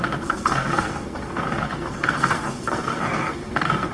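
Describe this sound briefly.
Battery-powered baby swing's motor running, giving a steady run of short repeated mechanical whirs and clicks as it drives the seat back and forth.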